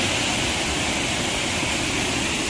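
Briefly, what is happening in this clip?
Waterfall pouring into a rock pool: a steady, loud rush of falling water.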